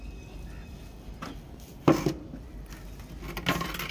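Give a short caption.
Water poured from a plastic bucket into a freshly filled plant pot, splashing onto the soil as the pot fills.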